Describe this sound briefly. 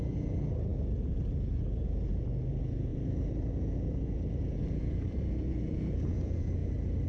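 KTM 950 Super Enduro R's 942 cc V-twin engine under way. Its note climbs in pitch and drops back again and again as the rider accelerates, shifts and eases off.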